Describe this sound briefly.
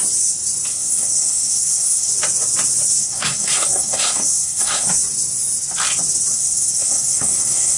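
Insects chirring steadily in a high, even drone.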